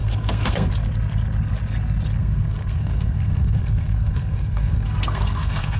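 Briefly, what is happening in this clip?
Water sloshing and dribbling in a plastic bucket as a fish is washed and cleaned by hand, with short scraping splashes scattered through, over a steady low rumble.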